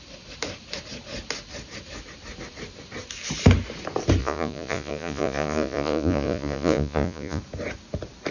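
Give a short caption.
Hand work on leather at a bench.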